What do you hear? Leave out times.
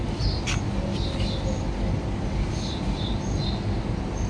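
Small birds chirping: short, high chirps come irregularly throughout, over a low steady rumble.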